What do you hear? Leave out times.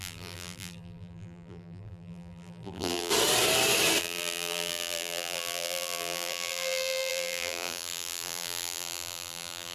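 Electric drill cutting a hole.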